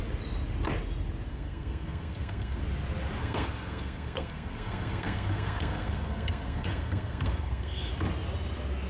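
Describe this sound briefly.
Plastic front bumper of a Maruti Suzuki Brezza giving a scattered series of sharp clicks and knocks, about ten in all, as its edge is worked by hand at the fender clips. A steady low hum sits underneath.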